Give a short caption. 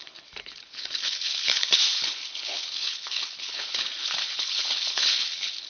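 Packaging from a mailed package being handled and pulled open by hand, with a continuous crinkly rustling and small crackles.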